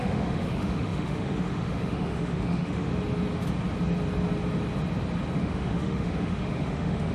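Steady low cabin hum inside an Airbus A320 on the ground, with a faint constant tone above it.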